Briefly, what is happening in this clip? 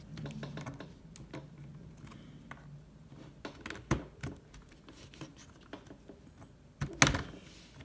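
Plastic opening tool prying the keyboard deck off an HP laptop: irregular sharp clicks and snaps of the plastic case and its clips as they give.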